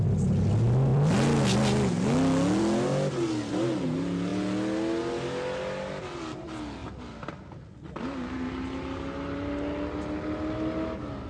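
Ford Falcon gasser's engine at full throttle on a drag-strip pass, launching from the start line and accelerating away. Its pitch climbs and drops back sharply several times, and it grows fainter as the car runs down the track.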